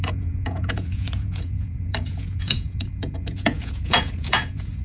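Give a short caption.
Hand tools working small bolts into a motorcycle gearbox case: scattered light metallic clicks and clinks as a hex key turns and bolts are threaded in and snugged, with a few sharper clinks now and then.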